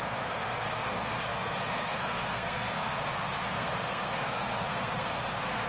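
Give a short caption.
John Deere S690i combine harvester running while harvesting, with a Massey Ferguson tractor and grain trailer driving alongside: a steady, even machinery drone that does not change.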